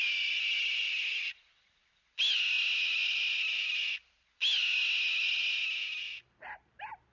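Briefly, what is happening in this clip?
A hawk screaming.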